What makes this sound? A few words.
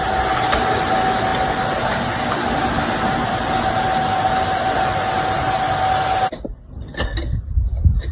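vacuum cleaner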